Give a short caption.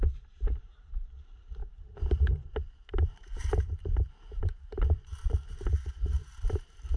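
Handling and movement noise: a rapid, irregular run of low thumps and knocks with rustling.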